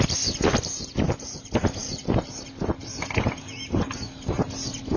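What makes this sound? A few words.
squeaky toy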